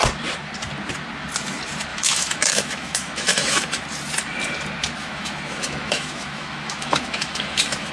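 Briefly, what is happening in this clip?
Football trading cards being handled and sorted by hand: scattered short clicks, taps and rustles as cards are slid and set down.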